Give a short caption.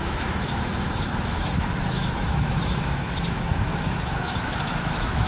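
Trackside outdoor ambience fading in after a brief silence: birds calling.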